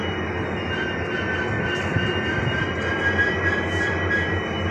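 WDG4 diesel-electric locomotive's 16-cylinder two-stroke EMD engine running steadily at close range, with a thin high tone that comes and goes above the engine note.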